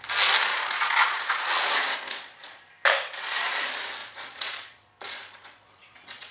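Hand-tool work with an adjustable wrench: irregular scraping and rustling with sharp clicks, loudest in the first two seconds, with another burst about three seconds in and smaller clicks after.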